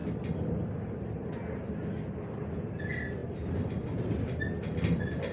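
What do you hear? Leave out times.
Interior noise of a MAZ-105 articulated city bus: the engine and cabin rumble steadily.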